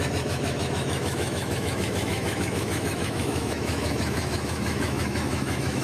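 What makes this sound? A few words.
truck engine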